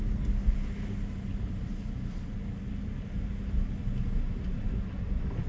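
A car driving slowly, heard from inside: a steady low engine hum and tyre rumble.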